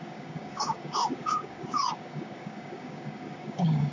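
Four short, high squeaky animal-like calls in the first half, the last one sliding down in pitch.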